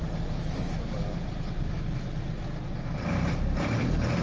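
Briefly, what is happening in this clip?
Tractor engine running steadily, driving a corn thresher.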